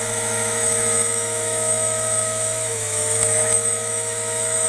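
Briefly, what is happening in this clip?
EXI RC helicopter's motor and rotor whining steadily at speed on the ground.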